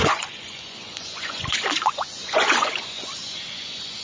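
A hand sloshing and splashing in shallow creek water while groping along the muddy bottom for mussels: a few short splashes with quieter trickling between.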